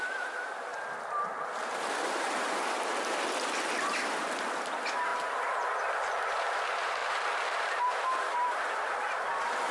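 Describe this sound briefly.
Water washing over shingle with a steady hiss, while a flock of birds gives short calls on and off throughout.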